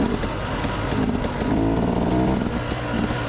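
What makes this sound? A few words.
dirt bike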